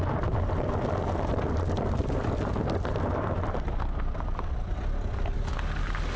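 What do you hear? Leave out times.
Car driving over a gravel track: a heavy rumble with many small ticks of stones under the tyres, and wind buffeting a microphone mounted on the car's side.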